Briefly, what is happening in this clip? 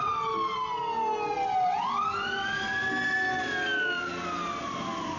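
Fire ladder truck's siren wailing over engine and road noise.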